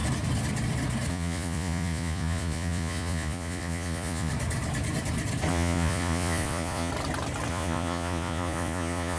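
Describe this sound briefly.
Engines of lowered Chevrolet S-10 pickups idling as the trucks roll slowly past.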